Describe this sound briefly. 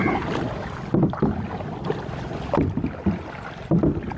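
Kayak paddle strokes.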